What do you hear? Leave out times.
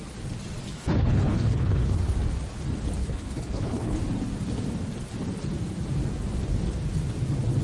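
Steady heavy rain with thunder.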